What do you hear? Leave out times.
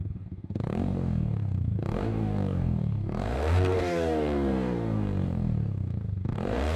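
Motorcycle engine revved through a Ronin Black Katana three-mode aftermarket exhaust set to racing mode, its glass-wool packing freshly replaced. About six throttle blips, each rising sharply in pitch and falling back to a bassy idle.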